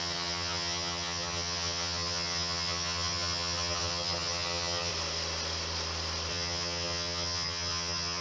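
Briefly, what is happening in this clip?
Small petrol engine of a vibrating power screed running steadily at high speed while the screed levels fresh concrete.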